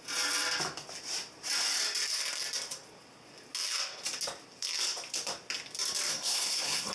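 Masking tape being peeled off a freshly painted gas tank, a crackling rip in several separate pulls with short pauses between.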